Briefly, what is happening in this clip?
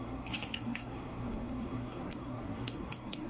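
Pink plastic toy styling tool with scissor-style ring handles clicking as it is squeezed open and shut: a few scattered clicks.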